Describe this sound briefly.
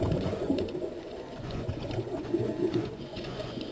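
A scuba diver breathing through a regulator underwater.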